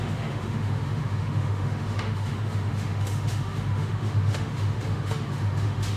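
Commercial kitchen extractor hood fan running with a steady low drone, with a few light knocks and clicks from food preparation at the counter.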